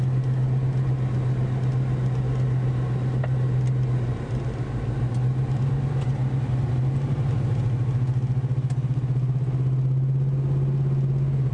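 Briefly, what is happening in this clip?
Car engine and road noise heard from inside the cabin while driving slowly along a street.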